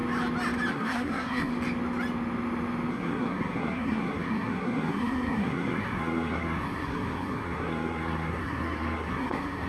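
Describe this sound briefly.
Bobcat compact track loader's diesel engine running steadily under load as the machine lifts a bundle of logs on its arms.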